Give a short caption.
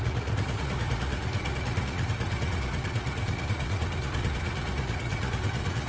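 Motorcycle engine idling steadily after being started with the remote of an aftermarket security alarm.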